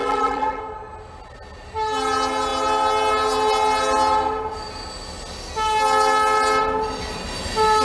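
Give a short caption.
The horn of the Ohio South Central Railroad's 1951 EMD diesel locomotive sounds four blasts, long, long, short, long, several notes at once. This is the standard warning signal for a grade crossing.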